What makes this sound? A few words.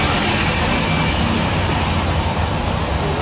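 traffic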